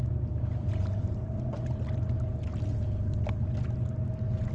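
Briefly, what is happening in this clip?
A small motor on the canoe running steadily with a low hum and a steady whine.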